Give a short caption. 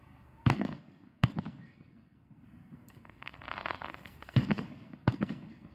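Distant aerial firework shells bursting.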